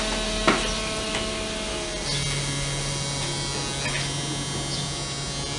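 A steady electric appliance motor hum, starting about two seconds in and stopping about half a second before the end. Before it there is a thinner steady higher tone and a single knock about half a second in.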